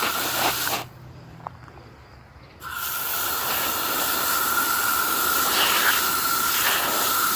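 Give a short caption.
Garden hose spray nozzle spraying water onto potting soil in two long bursts.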